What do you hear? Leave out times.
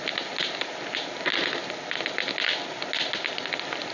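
Wood campfire crackling.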